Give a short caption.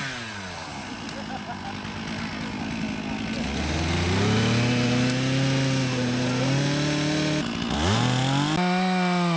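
Two-stroke petrol chainsaw cutting into a large tree trunk, its engine pitch rising and dipping again and again as it revs and bogs under load in the cut.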